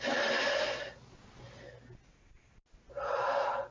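A woman breathing hard while lifting a dumbbell in rows, two audible breaths each lasting under a second, about three seconds apart.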